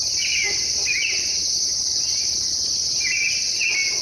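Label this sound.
songbird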